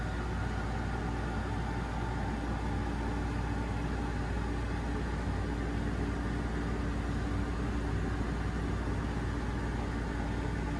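Steady low hum and rumble inside a moving Ferris wheel gondola, with several fixed tones over it and no change in level.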